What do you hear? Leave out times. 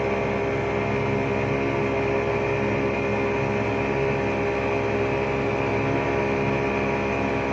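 Yamaha 200 hp outboard motor running steadily at speed, pushing a speedboat along, with a constant engine drone over the rush of water and wind.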